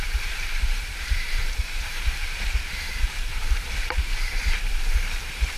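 Mountain bike rolling fast down a gravel dirt road: a low, uneven rumble from the bumps and the wind, with the tyres hissing over the gravel. A single sharp click about four seconds in.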